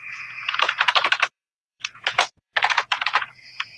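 Typing on a computer keyboard: two quick runs of keystrokes, the first about a second in and the second about two seconds in.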